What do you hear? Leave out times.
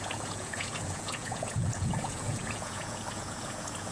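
Chicken green masala gravy bubbling in the pan on the flame.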